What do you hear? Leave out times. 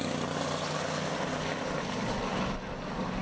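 Small-tire drag race cars' engines revving hard, the pitch sweeping up and down again and again.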